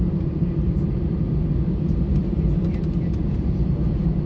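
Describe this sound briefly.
Steady low rumble and hum inside the cabin of an Airbus A320 taxiing to the stand after landing, engines at idle.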